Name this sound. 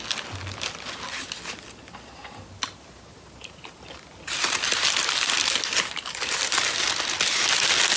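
paper wrapper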